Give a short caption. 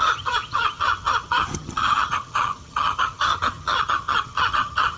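Chickens clucking.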